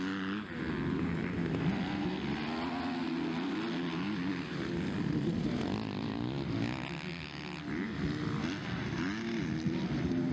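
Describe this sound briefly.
Motocross dirt bikes racing on a dirt track, their engines revving up and down without a break, with the pitch climbing and dropping as bikes accelerate and shift.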